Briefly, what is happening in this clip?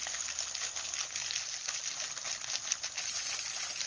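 Garden fountain: a single vertical jet of water spraying up and falling back into a round stone basin, a steady splashing gush.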